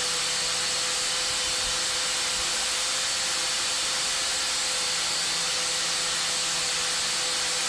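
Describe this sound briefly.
Angle grinder with a fine 400 polishing wheel running against the steel head of an Estwing hatchet.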